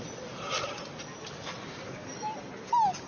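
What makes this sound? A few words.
macaque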